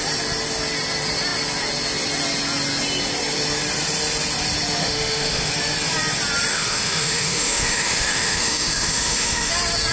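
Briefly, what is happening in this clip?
Steady mixed din of a street procession: voices with long, drawn-out held tones running over them.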